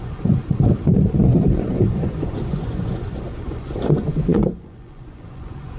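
Rummaging through a plastic storage tote: rustling bags and soft plastic knocks, with two sharp knocks about four seconds in.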